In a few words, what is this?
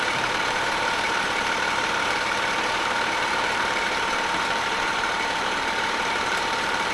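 fire engine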